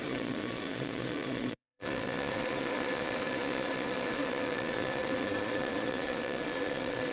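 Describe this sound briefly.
Tractor engine running steadily under load.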